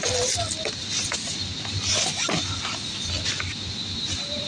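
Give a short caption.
Boxed insulated bottles being handled in a metal shopping trolley.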